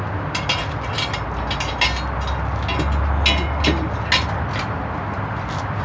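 A few sharp clicks and light knocks, the loudest about two seconds in, over a steady low hum.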